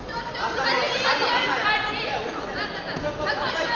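Several people's voices talking and calling out over one another: chatter from the people in the hall.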